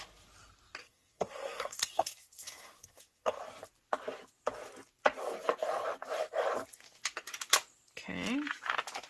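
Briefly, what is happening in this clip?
Paper handled on a cutting mat: sheets rustling, sliding and being rubbed down, with scattered light taps and clicks, as a glued paper strip is lined up and pressed flat with a bone folder.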